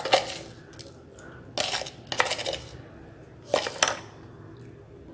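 A spoon clinking and scraping against the inside of a metal pressure-cooker pot while stirring salt into uncooked rice and jackfruit: four short clinks spread over about four seconds.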